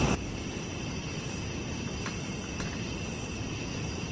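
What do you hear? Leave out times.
Steady night chorus of crickets and other insects, several high trills sounding together, with a few faint pops from the campfire.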